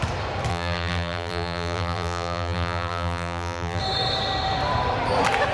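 A basketball bouncing on a hardwood gym floor, with voices talking in the large, echoing hall.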